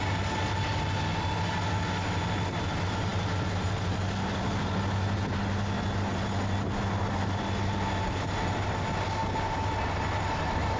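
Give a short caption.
A diesel freight locomotive's multi-note air horn sounds a short blast.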